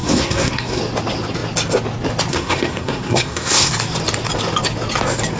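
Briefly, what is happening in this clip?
Close-up eating sounds: repeated short, noisy slurps of noodles and broth, with utensils clinking against glass bowls and plates.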